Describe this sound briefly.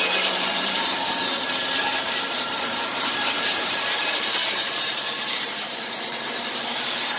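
A few loud knocks.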